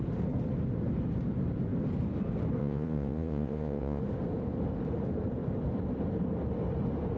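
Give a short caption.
Steady running noise of an E5 series Shinkansen heard inside the passenger cabin: an even rumble and rush from the wheels and air, with no breaks or changes.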